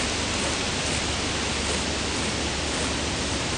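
Steady, even background hiss of outdoor ambience with a low rumble underneath; no distinct sounds stand out.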